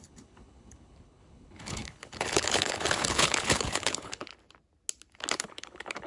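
Crinkling and rustling of packaging being handled, in two spells: a longer one starting about two seconds in, and a shorter one near the end.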